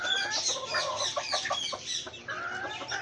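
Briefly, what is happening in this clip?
Chickens clucking.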